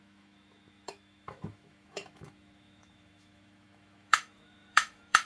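Small metal tools and parts clinking and tapping on a motorcycle cylinder head during valve stem seal work: a few soft knocks, then five sharp, ringing metallic taps in quick succession near the end.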